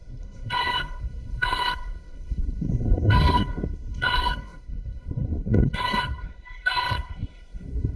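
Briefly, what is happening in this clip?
Siemens M65 mobile phone playing a built-in ringtone through its loudspeaker.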